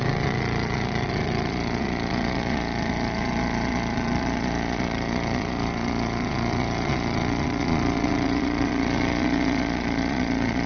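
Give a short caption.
Gas-engine pressure washer running steadily under load, with the hiss of water spraying onto the pavement; the engine's pitch shifts slightly a few times.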